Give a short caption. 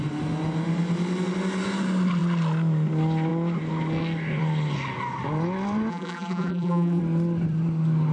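Suzuki Swift rally car's engine being revved up and down continuously as it is driven hard through tight turns and slaloms.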